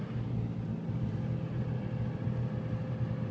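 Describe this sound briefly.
Car engine and tyre noise heard from inside a moving car.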